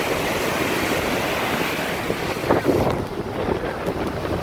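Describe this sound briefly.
Ocean surf breaking and washing up on a beach, mixed with wind buffeting the microphone.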